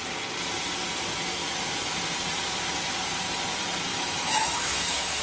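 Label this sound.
band sawmill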